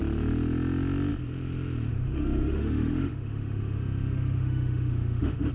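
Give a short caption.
Yamaha Raptor 700R quad's single-cylinder four-stroke engine running under way through its newly repaired exhaust, rising and falling in pitch again and again as the throttle is opened and closed. A few sharp clicks cut across it.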